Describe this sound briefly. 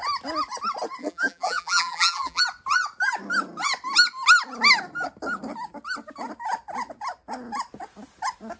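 A litter of young standard poodle puppies vocalizing as they wrestle and mouth each other: a near-continuous stream of short, high-pitched yips and squeaks from several pups at once.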